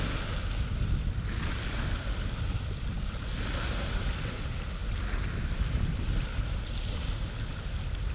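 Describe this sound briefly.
Wind buffeting the microphone as a steady low rumble.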